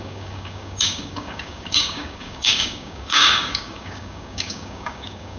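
Close-up wet mouth sounds of eating: four sharp smacks and clicks of chewing, under a second apart, the last the loudest.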